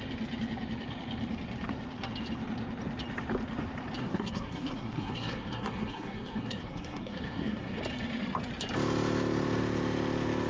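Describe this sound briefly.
A small boat motor runs steadily.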